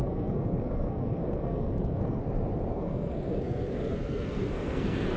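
Wind buffeting a small camera's microphone: a steady low rumble that grows brighter in the last second or two.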